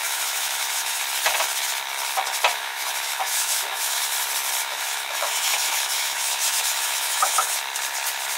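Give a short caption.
A gloved hand rubbing wax oil into bare pine boards, soft rubbing strokes with a few faint ticks.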